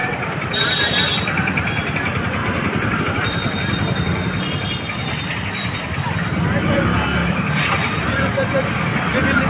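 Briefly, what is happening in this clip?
Busy street traffic: motorcycle and rickshaw engines running, with voices in the crowd.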